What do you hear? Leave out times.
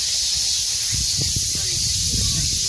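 Steady hiss of water spraying from a portable shower hose as a person rinses off, with irregular splashing underneath.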